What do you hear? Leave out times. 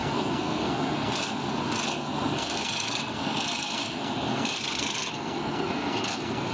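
KS Combine harvester working through a paddy crop: its engine and cutting and threshing gear running as one loud, steady din.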